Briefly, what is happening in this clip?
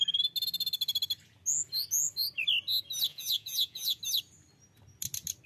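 Hill blue flycatcher singing in full voice, a long varied run of high whistles, pitch glides and fast trills in phrases broken by short pauses.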